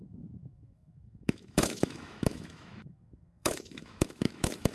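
Rifle gunfire on a small arms range: a few sharp cracks starting about one and a half seconds in, a short pause, then a quicker irregular string of shots, each trailing off in a short echo.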